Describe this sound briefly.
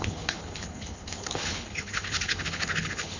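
Close-miked handling of a small plastic makeup pen.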